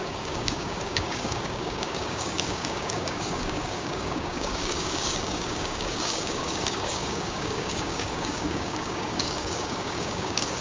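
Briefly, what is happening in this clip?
A small rocky creek running and trickling steadily. Short crackling bursts come and go, from the wood fire burning hard in a small camp stove.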